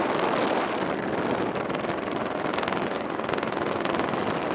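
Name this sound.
tiltrotor aircraft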